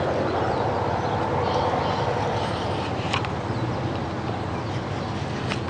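Morakniv 106 sloyd knife paring small cuts in alder wood: a soft scraping and shaving, with two sharp clicks of the blade about three and five and a half seconds in.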